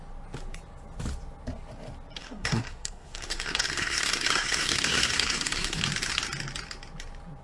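Two dice rattling and bouncing inside a clear plastic dome dice roller: a few scattered clicks, then a dense, fast rattle lasting about four seconds that dies away as the dice settle.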